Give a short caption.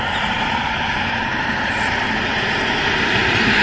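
A vehicle passing by.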